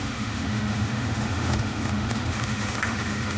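Creamy sauce bubbling as it simmers in a steel pot while being stirred with a silicone spatula, over a steady low hum. A single short knock comes about three seconds in.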